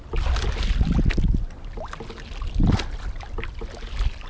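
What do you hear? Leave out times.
Wind buffeting the microphone in uneven gusts, with sea water lapping and splashing against an outrigger boat's hull and floats.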